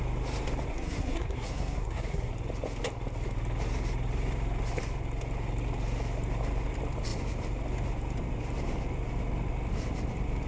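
A Royal Enfield Himalayan's single-cylinder engine runs steadily as the motorcycle rides over a rough stone track. Wind buffets the rider's camera, and scattered knocks and rattles come from the bike jolting over the rocks.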